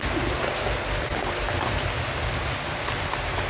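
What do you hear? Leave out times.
Low rumble with a few scattered sharp ticks and taps.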